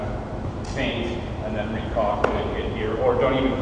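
Indistinct voices talking, with a single sharp knock about two and a half seconds in.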